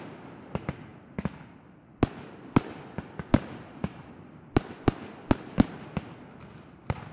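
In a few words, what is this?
fireworks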